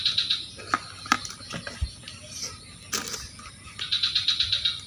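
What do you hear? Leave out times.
Plastic carrier bag crinkling and rustling in irregular bursts as a toddler rummages through it, with sharp clicks and clacks of plastic toy dishes being handled.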